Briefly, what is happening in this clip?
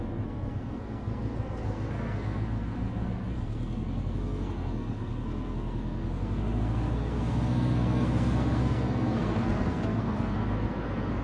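Big-turbo Subaru EJ20 flat-four in a Forester running on the road, its engine note swelling in two louder stretches with pitch steps between, over steady road noise.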